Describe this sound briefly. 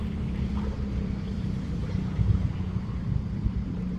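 Motorbike engine running steadily while riding over a rough road, with road and wind noise.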